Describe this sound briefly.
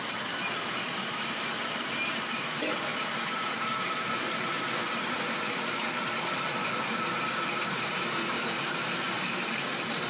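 Model railway train running along the track: a steady whirr and hiss of the small electric motor and wheels on the rails.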